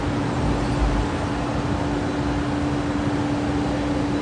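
Steady mechanical hum: an even rushing noise with one constant low-mid drone tone, unchanging throughout.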